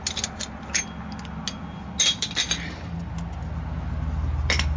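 Light metallic clinks and clicks of hand tools and brake hardware being handled, several in quick succession with short rings, then a single clink near the end. A steady low hum underneath grows louder about three seconds in.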